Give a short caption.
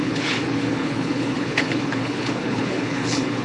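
A steady low machine hum fills the trailer, with a few light clicks and clinks as small items are handled and set down on the table.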